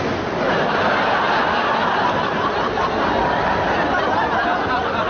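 A crowd laughing, many voices at once, swelling about a second in.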